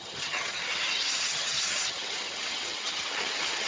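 Snow hissing and scraping under a person glissading down a steep snow slope in a sitting slide, growing louder about a second in as the slider nears.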